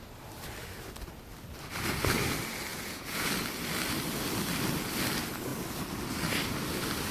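Rubbing, rustling handling noise on the camera's microphone. It starts about one and a half seconds in and carries on steadily, with a few brief swells.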